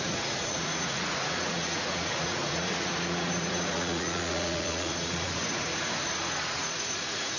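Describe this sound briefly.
HK450GT Pro 450-size electric RC helicopter flying low: its brushless motor, gears and spinning rotor blades make a steady whirring whine with a constant high-pitched tone.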